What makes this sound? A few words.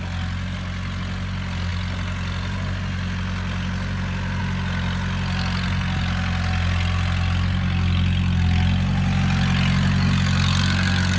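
tractor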